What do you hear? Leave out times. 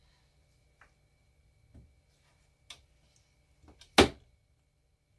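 Scattered knocks and thunks from handling freshly cut bars of cold process soap at a wooden wire soap cutter and setting them down on a metal tray.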